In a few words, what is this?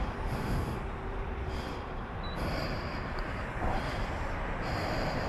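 breathing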